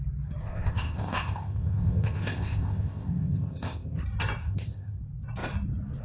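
Ceramic plates clinking against each other and against a dish rack as they are lifted off a stack and set in to drain, about half a dozen separate clinks at irregular intervals. A steady low hum runs underneath.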